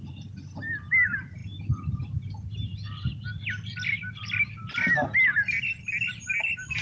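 Small birds chirping: a few quick calls about half a second in, then a busier run of short rising and falling chirps through the second half.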